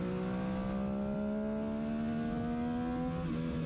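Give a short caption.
MV Agusta F3 675's three-cylinder engine under hard acceleration.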